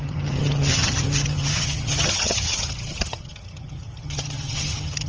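Crinkly plastic of a hangable dehumidifier bag rustling and crackling as it is handled, with a few sharp clicks and a low steady hum underneath.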